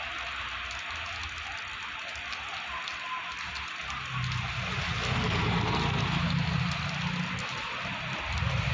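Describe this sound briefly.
Steady rain falling on wet asphalt and foliage.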